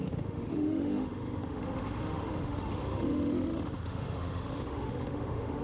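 TM Racing 100MX two-stroke dirt bike engine under load on a rough trail, revs rising and falling in repeated surges as the throttle is worked.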